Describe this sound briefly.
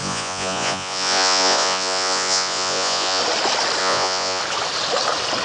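Small waves washing and lapping on a sandy shore, a steady watery hiss with no let-up.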